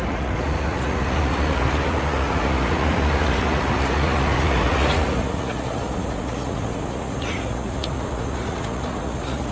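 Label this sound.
phone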